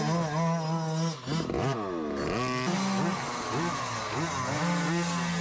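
Several small dirt-bike engines running together, idling steadily with repeated throttle blips that make the pitch swoop up and fall back.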